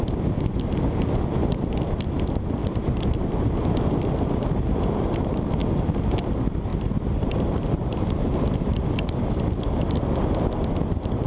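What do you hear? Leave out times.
Steady rush of wind and road noise on a motorcycle's GoPro at riding speed in rain, with raindrops striking the camera in frequent sharp ticks.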